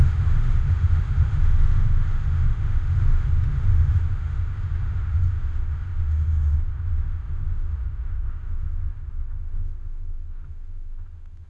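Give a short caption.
Heavy low rumble of a car driving over snow-covered ice, heard from a camera mounted on the outside of the car, with wind on the microphone.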